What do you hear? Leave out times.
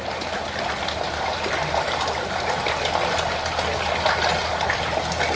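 Steady running, trickling water, with a low even hum underneath.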